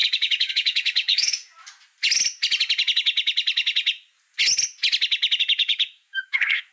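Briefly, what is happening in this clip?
White-rumped shama (murai batu) singing loudly.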